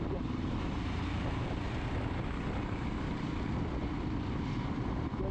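Royal Enfield Himalayan single-cylinder motorcycle riding at steady speed, its engine running under a steady rush of wind noise on the helmet camera.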